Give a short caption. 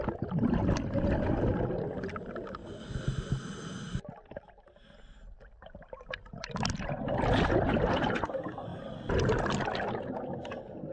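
A scuba diver's regulator breathing underwater.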